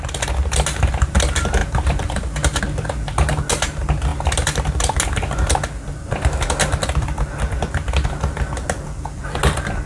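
Typing on a compact Jelly Comb Bluetooth keyboard's round plastic keys: a quick, irregular run of light key clicks with a few short pauses, and one louder click near the end.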